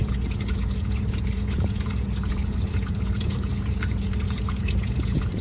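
Fried tofu and garlic-chili sauce sizzling in a frying pan: a steady sizzle with many small crackles and pops, over a constant low hum.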